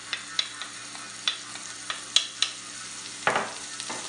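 Wooden spoon scraping and tapping chopped carrot off a ceramic dish into a frying pan of oil: a handful of sharp taps and a louder rasping burst about three and a half seconds in, over a faint sizzle as the carrot starts to soften in the oil. A low steady hum sits underneath.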